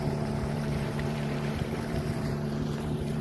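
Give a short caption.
Motorboat engine running steadily at cruising speed, with wind buffeting the microphone.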